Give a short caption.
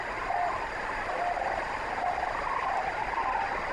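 A large flock of sandhill cranes calling together: many overlapping rolling, rattling calls in a continuous chorus, with a few louder calls standing out now and then.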